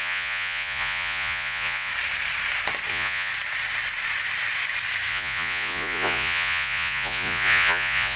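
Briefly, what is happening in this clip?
Cubes of raw pork frying in oil with onion and garlic in a metal wok: a steady sizzle. A metal spatula stirs them, scraping and knocking against the pan now and then.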